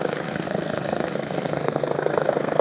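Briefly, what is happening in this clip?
Air-ambulance helicopter approaching to land: steady rotor and engine noise growing louder throughout as it descends overhead.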